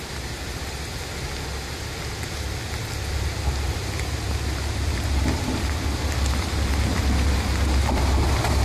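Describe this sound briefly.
Two-car JR Shikoku 1500-series diesel railcar train pulling into the station, its engine rumble and wheel noise steadily growing louder over the steady hiss of heavy rain.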